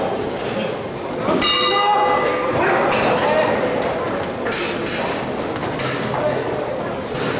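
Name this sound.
bell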